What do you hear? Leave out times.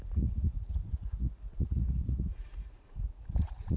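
Wind buffeting the microphone in uneven gusts, with a spinning fishing reel being cranked in short spells, including while a fish is on the bent rod.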